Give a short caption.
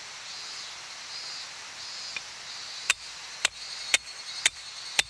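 Insects trilling steadily, one high, even tone.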